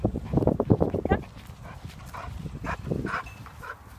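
Pit bull mix scuffling up close to the phone: a fast run of short thumps for about the first second and a half, then quieter movement.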